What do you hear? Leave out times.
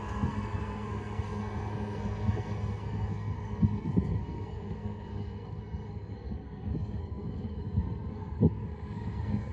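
John Deere 4955 tractor's six-cylinder diesel engine running steadily under load as it pulls an air drill, a low even drone with a few brief thumps.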